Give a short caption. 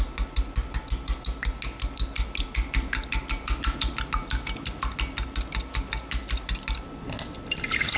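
Kitchen knife chopping food on a cutting board: a few slow separate cuts.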